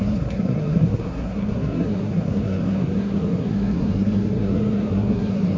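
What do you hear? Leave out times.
New Holland tractor's diesel engine running steadily as the tractor drives through the field, heard from inside the cab as an even drone with a strong low hum.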